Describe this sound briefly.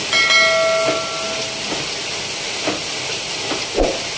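Circular sock-knitting machines running together, a steady high hissing clatter.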